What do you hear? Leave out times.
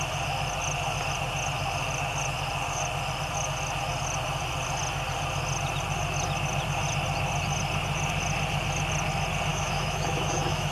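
YDM4 metre-gauge ALCO diesel locomotive's engine working under load as it pulls away with its passenger train, heard from a distance as a low, rapid throb that grows slowly louder.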